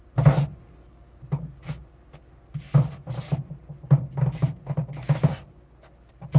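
Kitchen handling noises while chicken party wings are being coated in flour and set on a plate: a run of irregular knocks, taps and rustles starting about half a second in.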